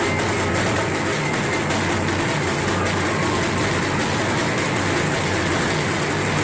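A loud, steady roar from a packed festival crowd, mixed with fireworks spraying sparks and crackling rapidly throughout.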